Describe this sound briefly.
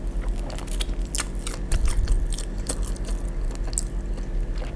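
Close-miked biting and chewing of fried chicken wings in barbecue sauce, full of small mouth clicks, over a steady low hum.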